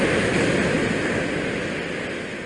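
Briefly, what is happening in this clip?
Wind buffeting an action camera's microphone on a cruise ship's open deck, with the rush of the sea.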